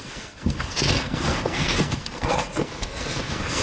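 Cardboard carton and styrofoam packing being handled as a boxed small engine is unpacked: irregular scraping, rustling and knocks, with a bright scrape about a second in and a heavier knock at the very end.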